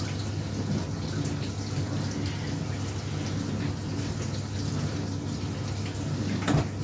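Indesit dishwasher running a wash: a steady pump hum with water running and splashing inside the tub. One sharp knock about six seconds in.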